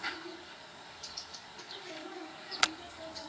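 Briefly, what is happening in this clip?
Bird chirping.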